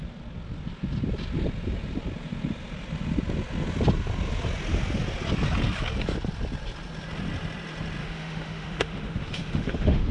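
Wind buffeting the microphone with a steady low rumble. An SUV comes along the road and passes close by about five and a half seconds in, its engine and tyres swelling and then fading.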